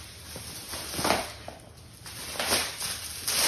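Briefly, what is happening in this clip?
Clear plastic wrapping crinkling and rustling as it is handled and pulled off a rolled inflatable paddle board, in a string of short rustles.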